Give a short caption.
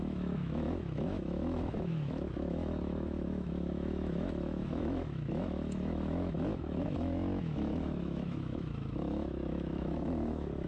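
Dirt bike engine running continuously, the throttle rising and falling with the terrain, with occasional clattering knocks.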